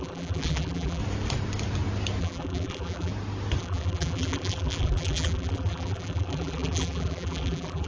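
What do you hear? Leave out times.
Small plastic Playmobil figure parts clicking and tapping as they are handled and worked together while a belt is fitted onto the figure's torso.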